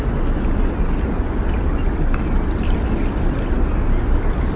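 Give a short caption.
Outdoor ambience: a steady low rumble with faint short high chirps scattered through it.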